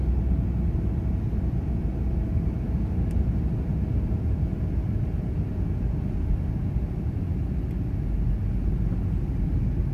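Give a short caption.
Steady low road and engine rumble of a moving car, heard from inside the cabin.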